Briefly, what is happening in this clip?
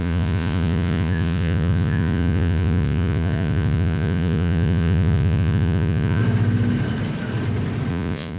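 Mercedes-Benz OM-924 LA four-cylinder inline diesel engine of an OF-1721 BlueTec 5 bus running steadily under way, recorded aboard the bus; its drone swells and eases.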